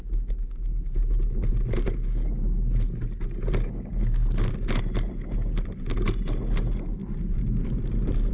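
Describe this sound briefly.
Mountain bike riding over rough trail: a steady low wind rumble on the microphone.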